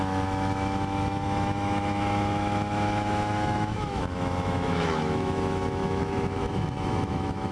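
2009 Kawasaki Ninja 250R's parallel-twin engine with a Two Brothers slip-on exhaust, heard from the rider's seat under way at a steady note. Its pitch steps down about three and a half seconds in and again about a second later.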